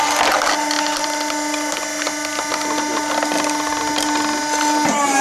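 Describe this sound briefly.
Log splitter's motor running with a steady hum and whine while the ram forces a log onto the wedge. The wood gives several sharp cracks as it splits.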